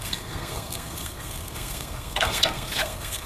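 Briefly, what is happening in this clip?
Large aluminium basins being handled, with scattered knocks and clinks.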